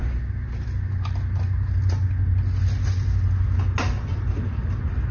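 Hands handling a template and tape measure against a bare steel car door: light rustling and small ticks, with a single sharp click about four seconds in, over a steady low hum.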